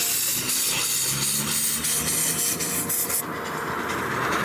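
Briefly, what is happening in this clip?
A small DC motor drives a miniature homemade model train along a metal-rod track, making a steady whirring hiss.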